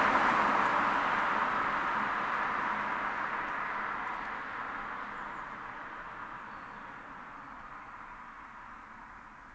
Soundscapes > Urban
AMBSubn Hammering and birds in a calm residential area, in the evening, Lyckeby, Sweden
Recorded 18:44 08/04/25 The microphone is in a green area with trees along a three-way intersection. A few cars pass on the right, and in the distance you can hear a highway. A few houses away a person hammers in the first half of the recording. Otherwise it’s quite calm with birds such as robins, magpies, and a consistent blackbird. Zoom H5 recorder, track length cut otherwise unedited.